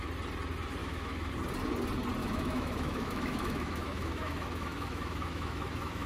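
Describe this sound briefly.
Diesel engine of a new New Holland 640 tractor running steadily at low revs while it is driven slowly.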